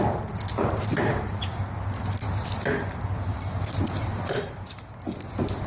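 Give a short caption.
Knife cutting a fillet off an amberjack on a plastic cutting board: irregular slicing and scraping with sharp clicks as the blade works along the fish.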